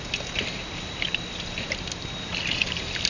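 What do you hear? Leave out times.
Water slapping and lapping against the hull of an inflatable boat, in irregular splashy bursts with small clicks.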